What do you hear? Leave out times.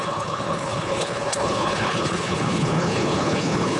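Quadcopter drone hovering close by, its rotors giving a steady multi-toned whine that shifts in pitch a couple of times, over a low hum, with a few faint clicks.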